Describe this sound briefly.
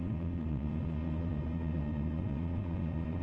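Boeing 737-800 cabin noise in flight: the CFM56 engines run with a steady drone and several steady whining tones over the airflow rumble.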